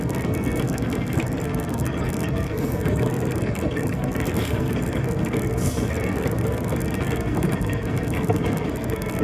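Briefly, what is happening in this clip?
Shopping cart rolling over pavement: a steady rattling clatter of wheels and wire frame.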